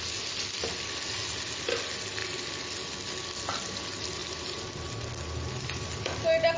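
Green jackfruit and potato pieces sizzling steadily as they fry in oil in a non-stick wok, with a spatula stirring and now and then lightly tapping the pan. A voice-like sound with a wavering pitch comes in loudly near the end.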